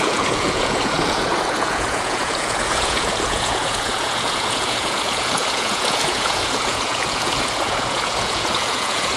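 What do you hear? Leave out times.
Creek water running over a shallow, rocky riffle: a steady rushing.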